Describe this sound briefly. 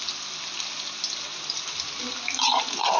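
Sliced onions frying in oil in an aluminium wok, sizzling softly, while a silicone spoon knocks and scrapes against the pan.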